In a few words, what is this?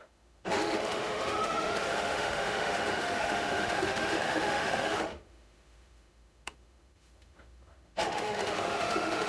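sewing machine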